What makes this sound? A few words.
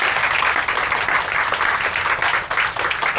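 applause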